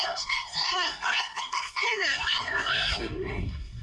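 A woman's high-pitched wailing voice: a quick run of shrill rising-and-falling cries with no clear words, dying away near the end.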